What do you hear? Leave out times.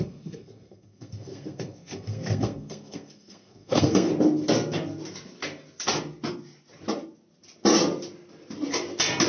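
Irregular knocks and clatter of an LG front-loading washing machine's loading door and its hinge being worked loose and lifted off.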